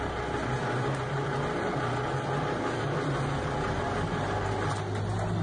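Steady mechanical running noise with a low hum, like a motor or machine running, and a few light clicks near the end.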